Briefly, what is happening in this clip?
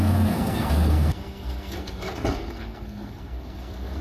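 Heavy construction machine's diesel engine running steadily with a deep drone, its low pitch shifting as the load changes.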